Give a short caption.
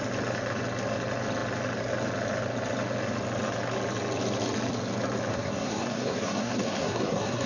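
Benchtop drill press running with a steady hum, spinning a terry-cloth-wrapped dowel that is held against a wooden slingshot fork to polish the CA finish in the center of the fork.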